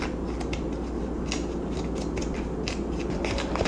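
Small plastic spoon stirring and scraping a damp, crumbly powdered candy mix in a thin plastic tray: faint, irregular clicks and scrapes.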